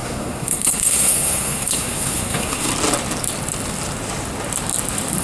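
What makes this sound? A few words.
crackling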